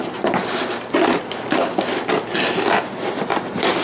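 Scissors cutting through packing tape and clear plastic wrap on a cardboard box: a series of sharp snips and crackles, roughly one every half second, the loudest near the end.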